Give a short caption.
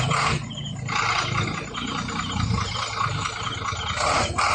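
Dump truck unloading sand: the diesel engine runs under a low rumble while the load slides off the raised tipper bed.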